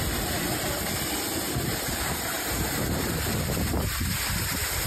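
Waterfall's steady rushing and splashing of falling water, with wind buffeting the microphone in uneven low rumbles.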